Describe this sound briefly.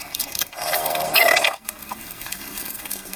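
Metal snips cutting stiff sandpaper: a run of crisp snipping clicks.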